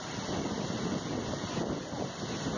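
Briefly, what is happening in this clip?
Waterfall rushing and splashing down a rock face, a steady noise close to the microphone.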